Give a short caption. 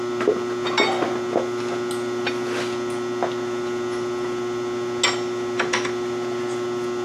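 Steady electrical hum with irregular metallic clicks and clinks from a wrench as a castle nut is tightened on a pickup's front suspension.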